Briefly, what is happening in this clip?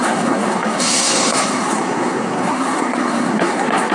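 Chalk writing on a blackboard: an irregular string of light taps and short scratches as letters are written.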